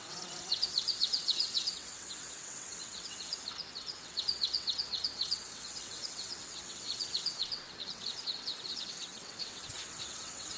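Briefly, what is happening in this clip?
Outdoor meadow ambience.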